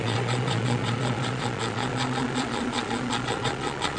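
Rapid, faint clicking, about seven clicks a second, from a power amplifier's gain control knob being turned all the way round to work DeoxIT contact cleaner into its dirty, scratchy potentiometer; the clicking stops near the end. A steady low hum runs underneath.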